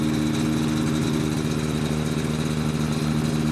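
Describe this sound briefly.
Snedden M7 ultralight aircraft's engine and propeller running just after a start.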